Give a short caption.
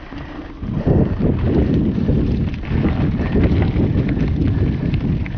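Wind rumbling and buffeting on a GoPro's microphone while a Specialized Rockhopper 29er mountain bike rides fast over a dirt trail, with scattered clicks and knocks from the bike rattling over rough ground.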